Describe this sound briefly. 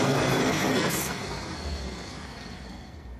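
Small single-serve blender motor running, blending soaked beans and water into batter.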